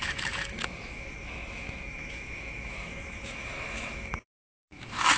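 Steady, high-pitched chirring of night insects such as crickets over a faint hiss. The sound drops out for a moment about four seconds in, and a louder rustling noise follows near the end.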